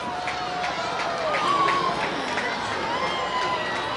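Outdoor crowd chatter: many people talking at once, faint and indistinct, with no single voice standing out.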